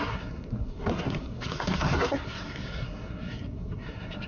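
Hooked bonito thrashing and splashing at the water's surface beside a kayak, in several bursts over the first two seconds or so, then quieter steady water noise.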